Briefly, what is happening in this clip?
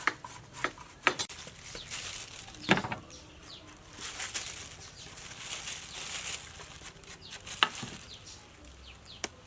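Knife work on a taro root on a wooden board: scattered sharp knocks of a cleaver and stretches of scraping as the blade shaves off the rough skin.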